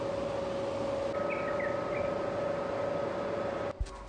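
Steady hum over a noisy background ambience, with a few short bird chirps about one and a half seconds in; the sound cuts off abruptly just before the end.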